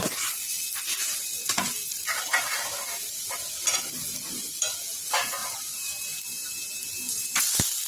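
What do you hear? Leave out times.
Hot oil sizzling steadily as split urad dal and dried red chillies fry in a nonstick kadai, with frequent short knocks and scrapes of a wooden spatula stirring them.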